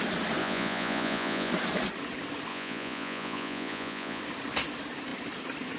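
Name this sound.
running water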